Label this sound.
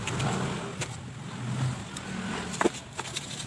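engine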